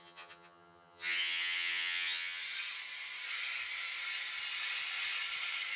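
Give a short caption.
A few clicks and knocks of handling.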